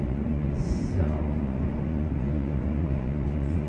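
Steady low room hum, with a brief soft hiss about a second in.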